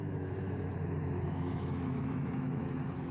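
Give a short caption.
Single-seater formula race car's engine passing at an even, unhurried pace on a hill-climb return run.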